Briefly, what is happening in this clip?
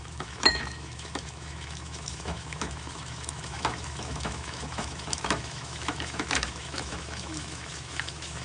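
Chicken, onion and carrot in sweet-and-sour sauce sizzling in a non-stick pot as wooden chopsticks stir, with many light clicks of the chopsticks against the pot and the food.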